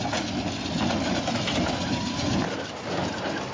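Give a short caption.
Tractor engine running steadily with a John Deere small square baler working hay behind it.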